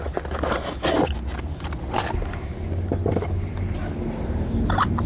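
Scattered handling noises: scrapes, rustles and short clicks as metal quick-release parts are taken from a cardboard box, with a few sharper clicks near the end.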